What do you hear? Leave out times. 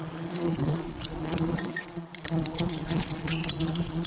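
A swarm of giant honeybees (ong khoái) buzzing in a steady low drone, with many short sharp clicks and knocks scattered through it.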